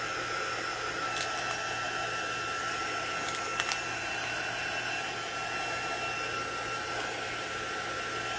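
Handheld craft heat tool blowing steadily with a high fan whine, drying fresh chalk paint on small wooden beads. Two light clicks about a second and a half and three and a half seconds in.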